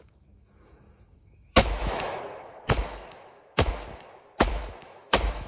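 Five shots from a Glock 43 9mm pistol firing Federal American Eagle 70-grain indoor practice rounds, fired just under a second apart. Each shot has a trailing echo that dies away.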